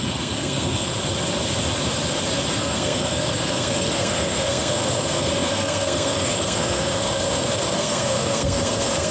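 Canister gas backpacking stove burning under a heat-exchanger pot: a steady rushing hiss of the flame, with a humming tone that slowly grows louder as the water heats. A brief low thump comes near the end.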